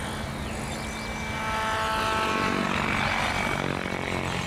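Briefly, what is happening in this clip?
Compass Chronos 700 electric RC helicopter flying 3D aerobatics at a low 1400 rpm headspeed: a steady high whine from the motor and drivetrain, with whooshing swells from the rotor blades several times as it loads up in manoeuvres.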